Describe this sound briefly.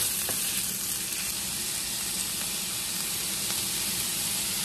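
Pork soft bones frying in a hot pan.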